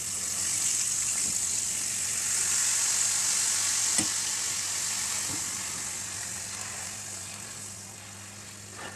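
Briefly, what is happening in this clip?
Vinegar hitting hot oil and fried garlic in a small pan.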